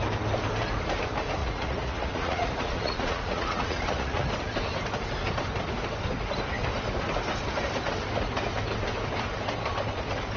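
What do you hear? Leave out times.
Passenger coaches rolling steadily past, their steel wheels clicking and rumbling over the rail joints.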